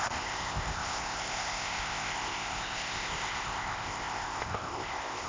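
Water running in a steady stream, rinsing mud off a toy truck; it cuts off suddenly just after the end.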